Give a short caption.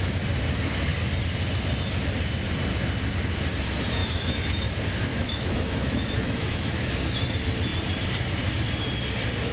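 Amtrak Auto Train's bilevel Superliner passenger cars rolling past with a steady low rumble.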